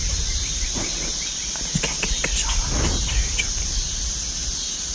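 Summer woods ambience: a steady high insect hum under a low rumble, with scattered light clicks and rustles. The rumble eases off near the end.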